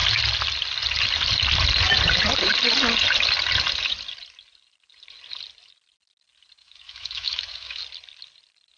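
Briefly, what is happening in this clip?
Battered squash blossoms frying in hot oil in a skillet.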